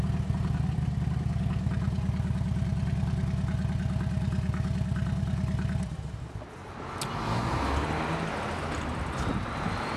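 2008 Harley-Davidson Ultra Classic's Twin Cam 96 V-twin idling with a fast, even low beat. About halfway through the low beat drops away and an even rushing noise takes over.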